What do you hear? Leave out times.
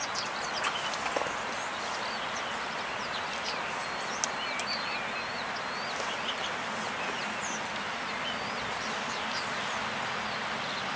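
Small birds chirping over a steady outdoor hiss.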